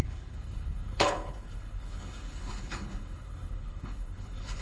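Knocks and clatter of things being moved about inside a dumpster: a sharp click at the start, a louder clatter about a second later, then a few fainter knocks, over a steady low rumble.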